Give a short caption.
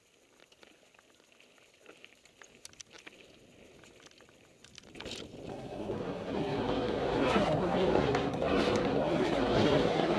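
Mountain bike rolling down a dirt trail, heard from a helmet camera.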